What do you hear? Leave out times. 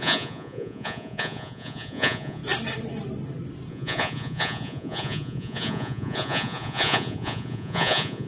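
Laser-cut 3 mm mild-steel plates of a flat-pack barbecue stove clinking and scraping against each other as they are handled and slotted together, in irregular sharp clanks.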